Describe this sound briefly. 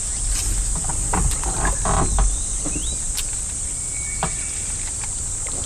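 Steady high-pitched insect chorus, with scattered clicks and knocks from the rod and reel as a small hooked fish is reeled in.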